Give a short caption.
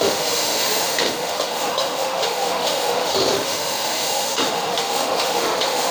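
Fried rice sizzling in a wok over a gas burner, with a metal ladle scraping and clanking against the wok as the rice is stirred and tossed.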